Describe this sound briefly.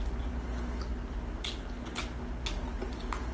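Close-up biting and chewing of crispy fried chicken.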